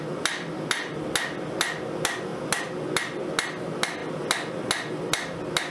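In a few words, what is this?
hammer on anvil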